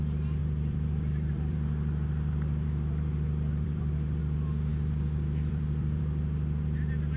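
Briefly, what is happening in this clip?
A steady, low mechanical drone that never changes, with faint distant voices over it.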